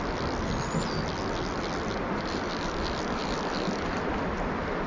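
Stream water flowing in a steady rush, with a brief high falling whistle about a second in.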